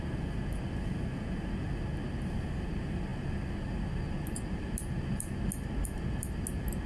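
Steel hair-cutting scissors snipping through wet hair: a quick run of about ten crisp snips, roughly three a second, starting about four seconds in, over a steady low hum.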